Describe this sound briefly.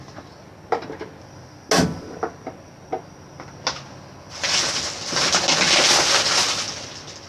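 Small kitchen handling noises: scattered light clicks and taps.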